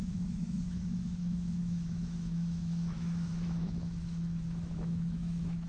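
Jet ski engine running steadily under way, with wind buffeting the microphone and a rush of water spray. About five and a half seconds in, the engine note rises briefly, then drops near the end.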